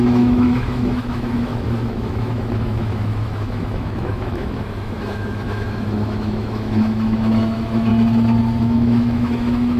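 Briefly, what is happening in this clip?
Triumph Tiger 1200 Explorer's three-cylinder engine running at road speed under a steady rush of riding noise.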